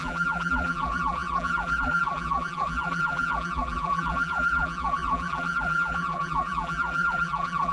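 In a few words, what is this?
ambulance siren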